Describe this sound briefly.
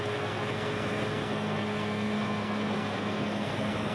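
Caterpillar D6R XL bulldozer's diesel engine running steadily as the dozer pushes earth.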